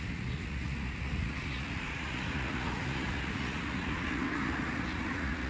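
Steady rushing noise of a passing vehicle, swelling in the middle and easing off near the end.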